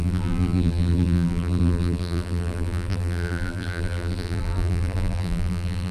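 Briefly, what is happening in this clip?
Wind buffeting the camera's microphone: a loud, uneven low rumble that runs without a break, with faint voices behind it.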